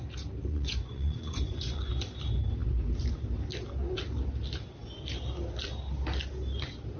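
A person chewing a mouthful of noodles close to the microphone: irregular wet mouth clicks and smacks, two or three a second, over a low steady hum.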